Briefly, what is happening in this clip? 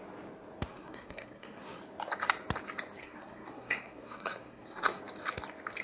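Rapid, irregular little clicks and scratchy crackles from a kitten playing right at the microphone.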